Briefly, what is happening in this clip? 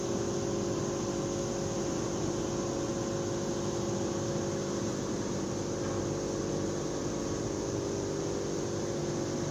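Grain mill machinery running: a steady mechanical drone with several held hum tones and a high hiss.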